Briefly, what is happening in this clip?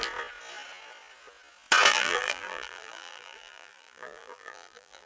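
Five shotgun shots.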